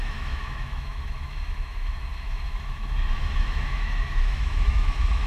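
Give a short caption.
Wind buffeting a handheld action camera's microphone during a tandem parachute descent under an open canopy: a steady low rumble that swells and fades.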